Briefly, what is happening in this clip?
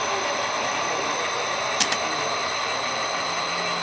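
Model railroad passenger train rolling along the track.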